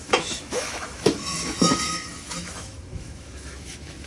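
Stainless steel exhaust pipe clinking and knocking against the car's underside as it is worked into position, a few sharp metallic knocks in the first two seconds, one ringing briefly.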